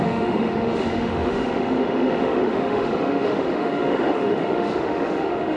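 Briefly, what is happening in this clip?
R160 Alstom subway train moving along the platform: a steady loud rumble and rattle of the cars on the rails.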